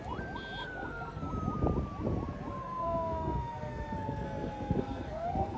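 Several police sirens sounding at once from a passing convoy of police vehicles. A long wail glides slowly downward, overlapping a fast repeating rising yelp in the first half, and near the end one siren sweeps up again. Engine and traffic noise runs underneath.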